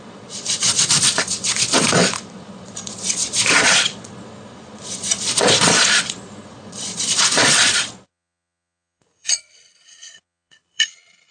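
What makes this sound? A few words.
knife slicing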